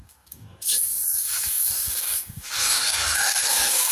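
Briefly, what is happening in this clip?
Electric motor and gearbox of a cheap HB 1/10 scale RC rock crawler whining as it climbs out of a crack in dry dirt, with irregular knocks and scrapes of tyres and crumbling earth.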